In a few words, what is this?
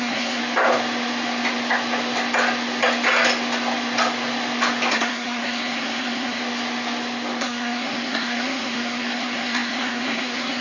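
clamps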